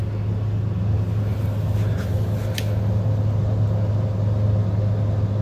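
Steady low background hum filling the room, with a single faint click a little under three seconds in.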